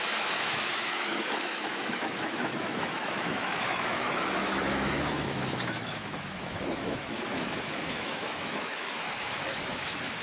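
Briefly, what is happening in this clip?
Wheat stubble fire burning, a dense, steady crackling hiss.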